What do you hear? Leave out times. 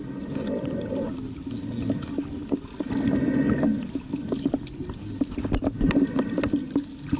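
Water heard with the phone swimming among sea turtles, most likely underwater: a steady low hum with many scattered crackling clicks.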